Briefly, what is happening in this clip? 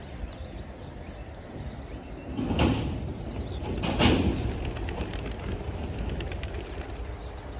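A large flock of birds in flight.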